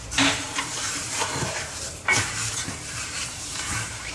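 Wooden spoon stirring and scraping brown sugar into melted butter in a stainless steel saucepan, over a faint steady hiss. Two sharper knocks stand out, a small one about half a second in and a louder one a little after two seconds.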